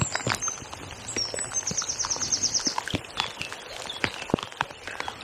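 Raindrops tapping irregularly close to the microphone over the steady rush of the river. A small bird sings a high, rapid trill between about half a second and three seconds in.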